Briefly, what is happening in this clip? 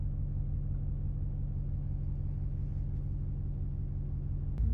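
Diesel engine and drivetrain of an Alexander Dennis Enviro400 double-decker bus, heard from inside the lower deck, holding a steady low drone for most of the time.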